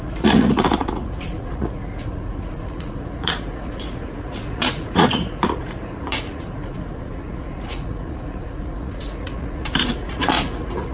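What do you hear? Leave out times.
Small plastic toy pieces and packaging handled on a wooden tabletop: scattered light clicks and taps, with a few brief rubbing or crumbling sounds.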